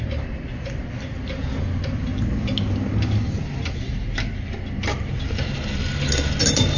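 Kienzle pendulum wall clock ticking, the last of its gong ringing dying away at the start. A few louder clicks come near the end as the minute hand is turned by hand toward the half hour.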